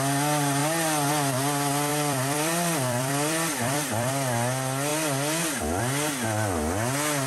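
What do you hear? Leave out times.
Jonsered Super 920 two-stroke chainsaw running at full throttle through a felling back cut in a large trunk. Its pitch sags under load and recovers again and again.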